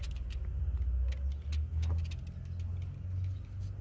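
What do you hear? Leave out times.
Small sharp clicks and scraping of a utility knife working on a car wire's insulation.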